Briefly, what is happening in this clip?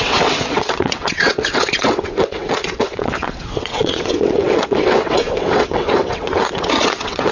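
Frozen ice dusted with matcha powder being bitten and chewed close to the microphone: a dense, continuous crunching and crackling.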